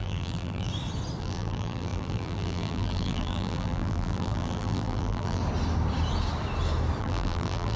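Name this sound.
bird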